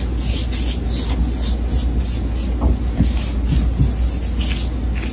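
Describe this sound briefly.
Silicone pastry brush stroking melted butter over sheets of phyllo dough.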